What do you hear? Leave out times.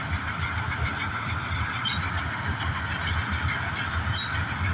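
John Deere 5075 four-wheel combine harvester running steadily while cutting rice, a low engine rumble under a constant mid-pitched hum from its machinery. A few faint, short high chirps sound over it.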